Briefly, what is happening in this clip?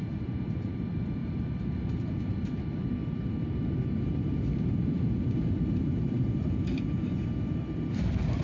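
Cabin noise of a jet airliner on final approach.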